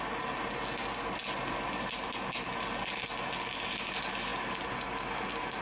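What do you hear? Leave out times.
Handheld kitchen blowtorch hissing steadily as its blue flame sears raw monkfish pieces, with the fish crackling in short sharp snaps all through.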